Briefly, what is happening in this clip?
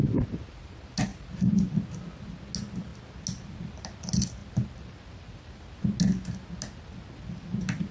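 Lock-picking tools clicking and tapping in a Potent 5-pin dimple-profile padlock as it is picked open: scattered light clicks.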